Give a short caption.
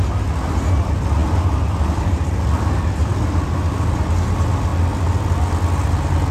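Monster truck's supercharged V8 engine running at low revs as the truck drives slowly on dirt, a steady, low-pitched engine sound.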